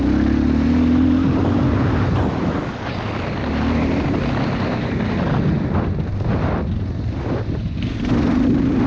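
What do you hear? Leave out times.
Motocross bike engine revving hard and dropping back as the throttle is opened and shut around the track, with wind rushing over the bike-mounted GoPro's microphone.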